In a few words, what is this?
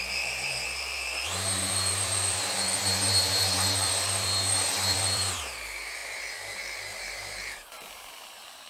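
car polisher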